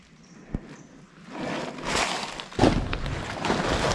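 Footsteps and brushing through ferns and undergrowth on loose ground, with a few sharp snaps or crunches. It starts after a second and a half of near silence.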